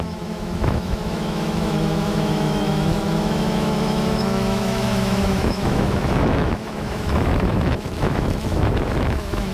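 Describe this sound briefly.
DJI Phantom 2 quadcopter's motors and propellers buzzing steadily in flight, their pitch shifting as it manoeuvres, with wind rushing over the microphone.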